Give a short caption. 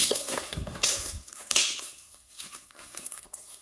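Hands stretching, folding and pressing a large glossy slime, making irregular wet, sticky squelches and clicks in uneven clusters.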